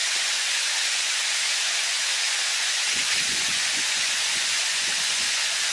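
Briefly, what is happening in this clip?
Small waterfall, running low, splashing into a rock pool.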